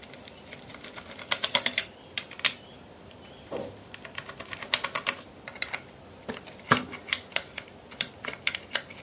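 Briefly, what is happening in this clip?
Small screws being backed out of a plastic Bluetooth speaker housing with a precision screwdriver: irregular clicks and quick runs of ticking from the driver in the screw heads and the handling of the plastic case, with a few louder knocks.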